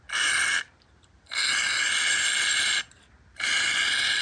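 Aerosol can of brake cleaner sprayed into a small nitro engine block in three hissing bursts: a short one, then a longer one of about a second and a half, then one of about a second.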